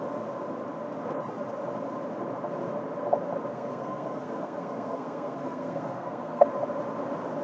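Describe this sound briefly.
Steady road and tyre noise inside a 2024 Toyota RAV4's cabin cruising at highway speed.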